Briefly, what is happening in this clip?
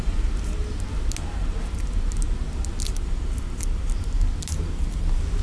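Cellophane shrink-wrap on a card box crinkling under the fingers, with a few sharp crackles as it is picked at.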